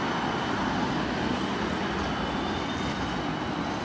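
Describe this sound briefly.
Steady city street traffic: cars, buses and trams passing a busy crossing.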